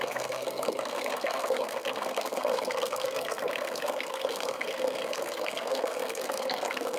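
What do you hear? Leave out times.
Bath tap running, water pouring steadily into a bathtub as it fills.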